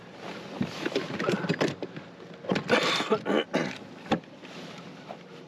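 Irregular knocks, clatter and rustling of gear being handled in a fishing boat, over a faint steady hum.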